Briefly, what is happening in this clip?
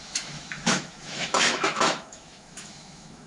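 Irregular metallic clanks and clicks of hand tools being worked on a bicycle in a repair stand and set down among other tools.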